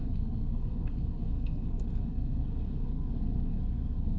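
Steady low rumble of the pickup truck's engine idling, heard from inside the cab, with a few faint taps.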